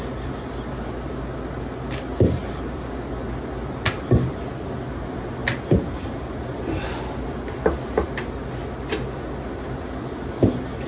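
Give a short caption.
Wooden rolling pin rolling out chapati dough on a round wooden board.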